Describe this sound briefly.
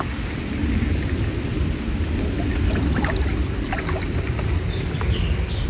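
Outdoor creek-side ambience.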